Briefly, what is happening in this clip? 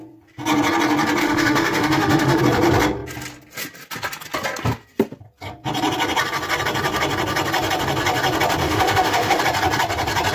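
Hand hacksaw cutting the sheet-metal door of a clothes dryer held in a bench vise.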